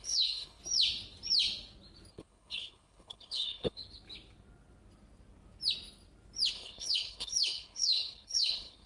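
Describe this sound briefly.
Baby chick peeping.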